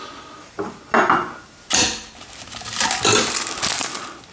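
Stainless steel brewing-kettle parts being handled and set down: a series of sharp metallic clinks and knocks, the loudest about two seconds in. Near the end, rustling as a plastic-sleeved manual is pulled out of the kettle.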